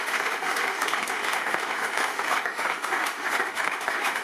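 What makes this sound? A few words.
applause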